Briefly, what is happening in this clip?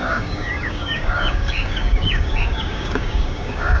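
Outdoor ambience of small birds chirping in short rising and falling notes, over a low wind rumble on the microphone.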